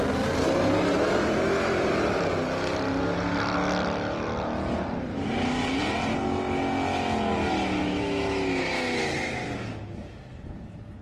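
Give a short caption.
A Ford Lightning pickup and a Nissan Maxima's V6 idle at the line.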